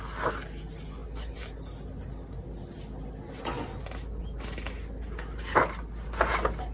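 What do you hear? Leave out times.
Sketchbook paper pages being handled and turned by hand.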